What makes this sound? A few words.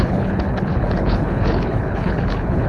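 wind noise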